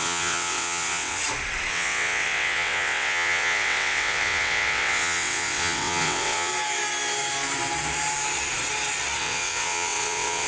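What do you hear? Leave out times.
A power tool with a cutoff wheel cutting through rusted sheet metal. The motor's whine keeps shifting in pitch as the wheel is pushed into the cut.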